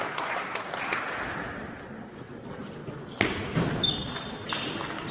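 Table tennis rally: the ball clicking off rackets and table, a sharp hit about three and a half seconds in, followed by brief shoe squeaks on the hall floor over a background murmur.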